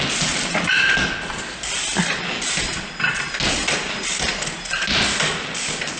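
Trials bike hopped up concrete steps: a series of sharp knocks as the wheels land on step after step, with lighter mechanical clicking between the landings.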